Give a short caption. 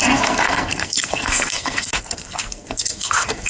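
Close-miked eating of ramyeon with rice cakes and dumplings.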